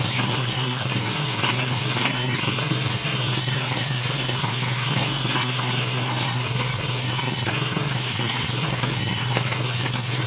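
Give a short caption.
Motorcycle engine of a Philippine tricycle (a motorcycle with a sidecar) running with a steady, low drone while riding along a street.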